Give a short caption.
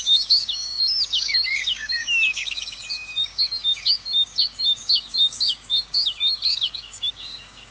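Birds chirping and singing, many short overlapping calls in a steady chorus.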